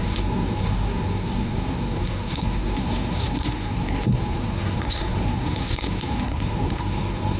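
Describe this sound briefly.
Hands rolling up and handling a flaky paratha on a steel plate: scattered soft crackles and rustles in short clusters.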